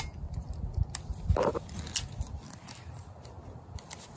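Ratcheting crimping tool being squeezed shut on a solar connector's metal contact pin to crimp it onto a cable: a few sharp, irregular clicks, the loudest about one and a half seconds in, over a low rumble.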